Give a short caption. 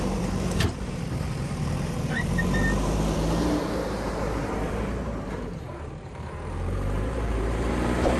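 JCB 3DX backhoe loader's diesel engine working under load, its pitch rising and falling several times as it revs to push and lift sand.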